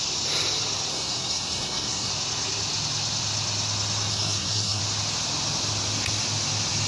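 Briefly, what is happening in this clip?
Steady high outdoor hiss.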